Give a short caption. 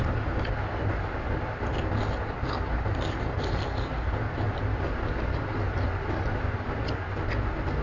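Close-miked eating by hand: chewing and wet mouth clicks, with fingers picking through rice and side dishes, heard as many short sharp clicks over a steady low rumbling background noise.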